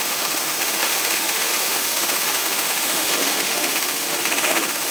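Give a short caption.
Electric-driven hemp bud stripper running: a steady mechanical rattle and clatter from its motors and chain feed as hemp stalks are fed through and stripped.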